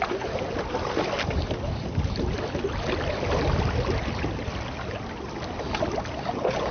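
Steady water noise of small waves lapping at the shoreline, with a few faint clicks.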